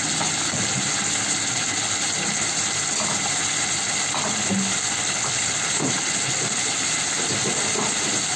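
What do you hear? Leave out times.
Marinated pork pieces frying in oil in a small marble-coated electric multi-cooker pot: a steady sizzle that grows slowly louder, with a few small pops.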